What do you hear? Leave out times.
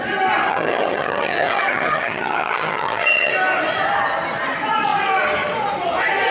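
Several voices shouting and calling out at once in a large echoing sports hall, as coaches and spectators do beside a wrestling mat.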